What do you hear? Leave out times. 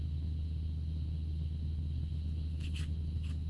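A steady low hum with a faint high-pitched whine above it, unchanging throughout, with a few faint clicks scattered through it.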